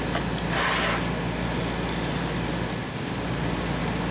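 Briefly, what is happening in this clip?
Steady low mechanical hum with hiss.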